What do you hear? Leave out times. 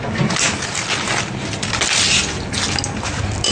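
Hand pruning shears cutting a mango branch: a few sharp metallic clicks of the blades.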